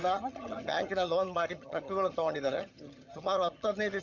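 A man's voice speaking continuously: speech only.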